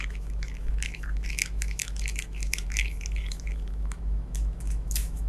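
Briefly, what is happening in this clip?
Fingertips rubbing and scratching through short hair on the scalp and around the ear during a head massage.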